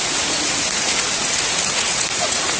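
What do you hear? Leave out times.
Steady hiss of falling water from the Gocta waterfall and its spray, with scattered small ticks.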